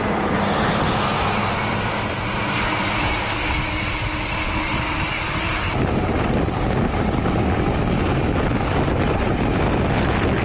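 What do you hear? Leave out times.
Wind rumbling on an action camera's microphone while riding a bicycle on the road, mixed with road and traffic noise.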